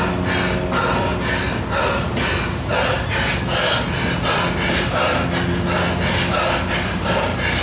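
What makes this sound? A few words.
breathing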